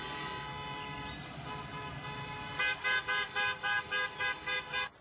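School bus horn: one long blast for nearly three seconds, then a quick string of about nine short honks.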